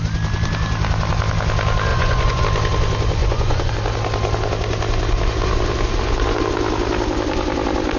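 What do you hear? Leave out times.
Helicopter rotor chop and turbine whine, its pitch slowly falling.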